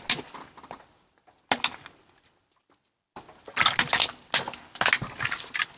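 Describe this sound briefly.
Hard plastic toy airplanes cracking and crunching under a slowly rolling car tyre.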